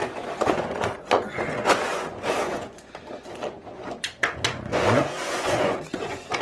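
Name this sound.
packaging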